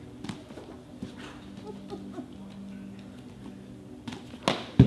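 A kick striking a small object balanced on a person's head: two quick thumps near the end, the second louder and sharper.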